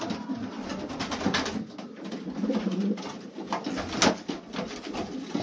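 Old Polish pigeons cooing repeatedly in a low, pulsing coo inside a small loft, with scattered sharp clicks and taps; the loudest click comes about three and a half seconds in.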